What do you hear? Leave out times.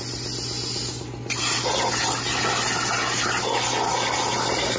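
Hypertherm 65XP plasma cutter on a CNC table, its arc hissing steadily as it cuts sheet steel.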